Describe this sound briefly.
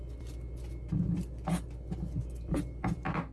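Chef's knife chopping an onion on a wooden cutting board.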